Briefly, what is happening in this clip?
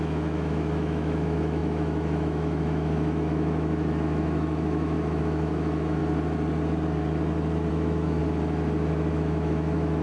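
John Deere 2210 compact tractor's three-cylinder diesel running with its front snowblower throwing snow, a steady whine over the engine note.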